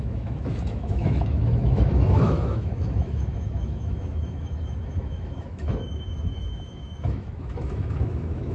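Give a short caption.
Sydney P-class tram 1497 running past on its rails: a deep rumble that swells as it goes by, with sharp clicks from the wheels.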